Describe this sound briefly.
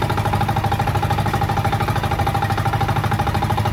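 Small engine of a motorized outrigger banca running steadily at trolling speed, an even, unchanging drone.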